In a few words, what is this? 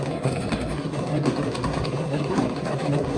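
traffic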